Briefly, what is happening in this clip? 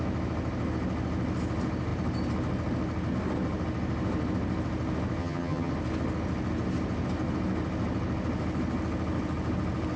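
Cummins ISC inline-six diesel engine of a 1999 NovaBus RTS transit bus, heard from inside the bus, running at a steady speed with a low, even drone and no change in pitch. A few faint clicks sound over it.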